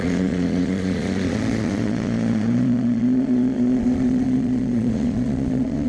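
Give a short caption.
Jet ski engine running at speed.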